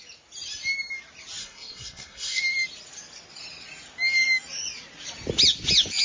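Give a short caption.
Lorikeets calling: repeated short, shrill screeches and chirps, some sweeping up in pitch, with the loudest screeches at irregular intervals throughout.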